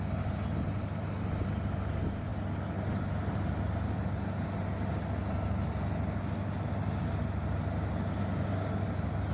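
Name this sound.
combine harvester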